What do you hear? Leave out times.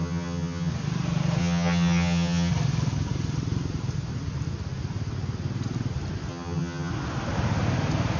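Outdoor background noise.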